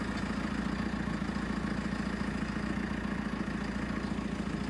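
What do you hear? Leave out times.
JCB 3CX backhoe loader's four-cylinder diesel engine idling steadily.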